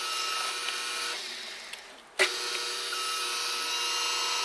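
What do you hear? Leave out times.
Manual lathe cutting the outside diameter of a heavy-wall tube: a steady cutting hiss with a held whine.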